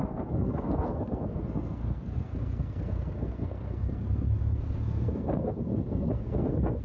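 Off-road vehicle driving over sand dunes, its engine and tyres heard under wind buffeting the microphone in irregular gusts.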